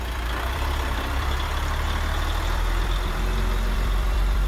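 Heavy diesel truck engine sound from a radio-controlled MAN tractor truck, running with the throttle pushed and slowly getting louder while the truck stays put: it is stuck.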